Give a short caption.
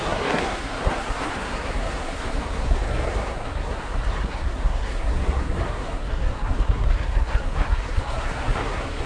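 Small waves washing against a lakeshore in a continuous, gently surging wash, with wind rumbling on the microphone.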